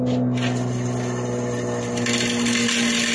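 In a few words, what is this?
spreader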